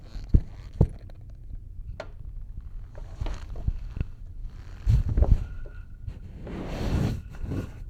Sound effects > Human sounds and actions
Squeaky boots walking
Created by recording actual doc martins being manipulated (i.e. stomped or placed at varying intensity and also in different ways). Stomping on carpet as well as cardboard. Captured on SM58.
boots, foley, squeak, walking